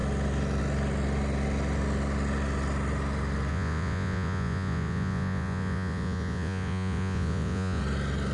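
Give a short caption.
Tractor diesel engine running steadily at constant speed, with an even, unchanging drone.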